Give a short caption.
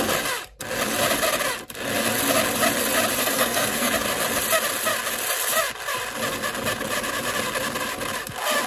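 The electric motor and gears of a 1666 toy steam locomotive run steadily with the loco held on the track, a sound that means it needs lubrication.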